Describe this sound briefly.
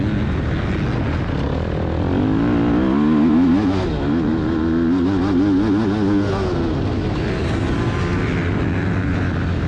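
Motocross motorcycle engine revving, its pitch climbing and dropping back again and again, over a heavy low rumble.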